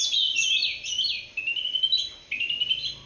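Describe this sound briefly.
A caged orange-headed thrush (anis kembang) singing vigorously, in three bouts of varied whistled phrases and fast trills with short pauses between.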